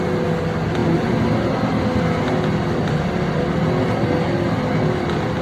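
LiAZ-5292.65 city bus's diesel engine running steadily while the bus drives along, heard from inside the passenger cabin with the rumble of road noise.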